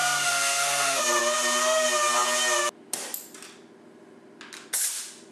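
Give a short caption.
Random orbital sander running against wood, sanding a thin cured epoxy glaze off an epoxy-infused board, with a steady whine.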